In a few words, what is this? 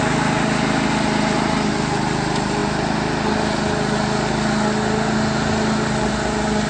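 lawn mower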